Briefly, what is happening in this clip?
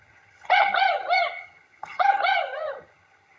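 Nine-year-old pug giving high-pitched yelping barks, three bursts of three or four quick rising-and-falling yelps each, calling for attention.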